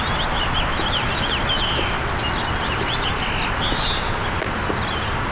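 Footsteps on asphalt over a steady low rumble, with birds chirping in many quick short notes throughout. A single sharp click comes about four and a half seconds in.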